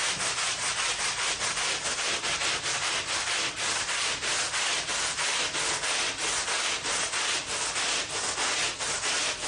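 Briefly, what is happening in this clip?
A stiff-bristled push brush scrubbing a soapy, wet rug.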